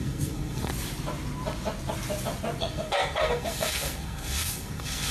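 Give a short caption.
A chicken clucking in the background.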